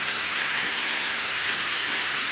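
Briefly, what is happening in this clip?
Shallow stream running over stones: a steady rushing of water, with a constant high-pitched whine above it.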